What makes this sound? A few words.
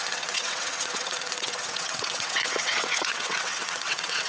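wheels rolling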